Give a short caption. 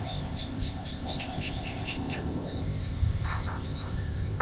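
Outdoor ambience: a steady high-pitched insect chorus.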